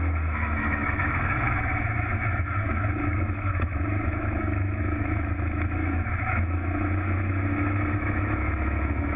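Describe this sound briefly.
Racing kart engine running hard, heard from onboard the kart, its pitch dropping and climbing several times as the throttle is lifted and reapplied.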